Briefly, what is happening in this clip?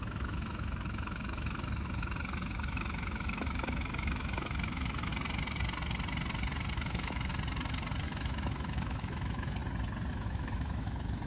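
Boat engine running steadily with a low drone, over the rush of river water along the hull.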